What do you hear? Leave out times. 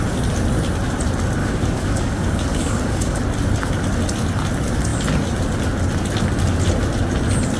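Steady rain falling, with scattered individual drops ticking on nearby surfaces.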